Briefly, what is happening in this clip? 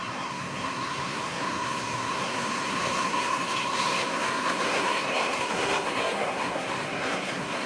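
Train approaching and passing close by, its wheels clattering over rail joints.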